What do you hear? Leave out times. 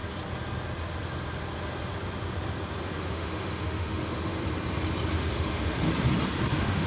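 Diesel locomotives of a BNSF intermodal freight train approaching, their engine rumble growing steadily louder as they near.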